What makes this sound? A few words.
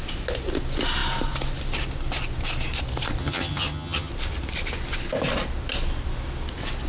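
kitchen handling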